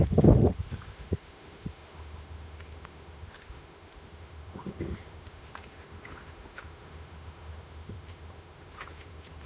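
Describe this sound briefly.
Kayak paddling on calm water: a paddle dipping and water dripping, heard as scattered small splashes and ticks.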